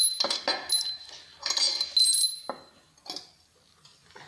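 Steel bolts and tools clinking against the aluminium inlet manifold and cylinder head as the manifold is unbolted: sharp metallic clinks with a short bright ring, several close together in the first two and a half seconds, then one or two fainter ones.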